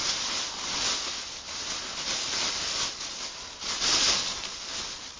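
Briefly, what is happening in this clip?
Rustling and crackling of packaging as hands work at a tied string.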